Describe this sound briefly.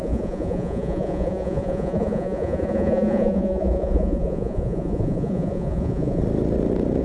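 Road traffic passing close by: motorcycle and truck engines and tyres making a steady low rumble.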